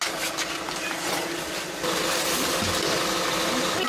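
Bus engine idling steadily, heard from inside the bus, with a couple of light knocks near the end.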